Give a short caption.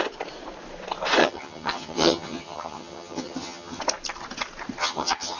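Close-miked wet chewing and lip smacks of a mouthful of rice and curry eaten by hand, with squelching as fingers knead rice into curry on the plate. Many short, sharp smacks and clicks come one after another throughout.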